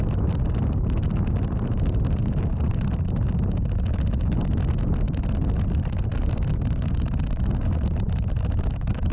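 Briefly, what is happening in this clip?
Strong wind buffeting the microphone over the steady rush and spray of water off a Sunfish sailboat's hull as it planes at speed.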